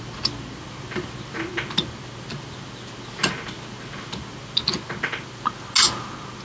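Computer keys pressed one at a time: faint, scattered clicks, with two sharper ones about three and five and a half seconds in, over a faint low hum.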